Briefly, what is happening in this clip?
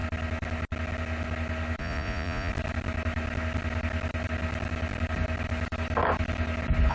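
Steady machine hum with a few constant tones, like a fan or electrical hum.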